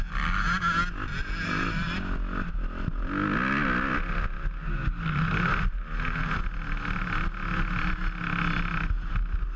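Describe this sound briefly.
Motocross dirt bike engine revving hard at race pace, its pitch repeatedly climbing and dropping as the throttle is worked, heard up close from a camera on the bike.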